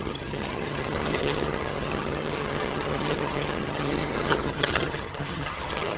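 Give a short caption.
Steady wind rush over an action camera's microphone while riding, mixed with tyre and road noise and scattered short clicks and knocks.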